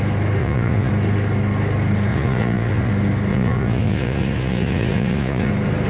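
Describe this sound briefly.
Gravely ZT XL-60 zero-turn mower's engine running at a steady speed as the mower drives along, a loud even hum.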